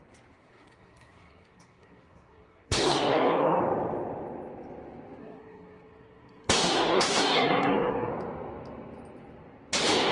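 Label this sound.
pistol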